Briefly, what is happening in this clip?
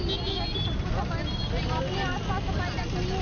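People talking over steady road-traffic rumble, with vehicle horns honking now and then.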